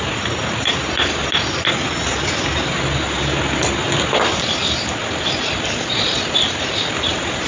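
A river stone being tapped into a fresh mortar bed: four quick sharp taps at about three a second, then two more knocks near the middle, over a steady low background rumble.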